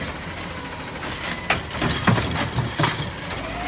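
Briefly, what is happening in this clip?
Automated side-loader garbage truck running while its hydraulic arm lifts a green organics cart, tips it into the hopper with several loud bangs, and lowers it back to the curb.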